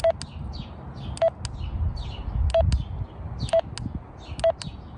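Keypad beeps of an NXGKET FRS walkie-talkie as its menu button is pressed repeatedly to step through the settings. Five short, same-pitched beeps, each with a button click, come about a second apart.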